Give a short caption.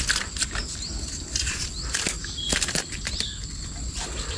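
Scattered light taps and knocks of a fish and fishing tackle being handled in a wooden boat, over a steady low wind rumble on the microphone.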